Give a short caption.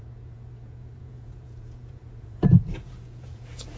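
Trading cards and their plastic sleeves being gathered up and set down on a table, with scattered short rustles and taps over a steady low hum.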